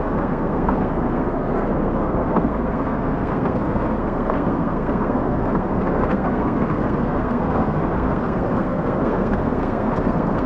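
Slush ice and small ice floes drifting down a river, grinding and crackling against each other in a steady rushing noise, like a locomotive.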